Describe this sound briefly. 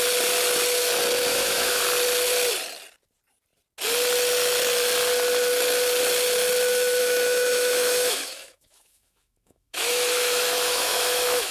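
Electric jigsaw cutting a curve through a sheet of cardboard.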